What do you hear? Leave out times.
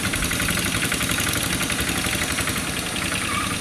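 Quick G1000 two-wheel hand tractor's diesel engine running steadily under load with an even, rapid beat as its cage wheels work through a flooded rice paddy.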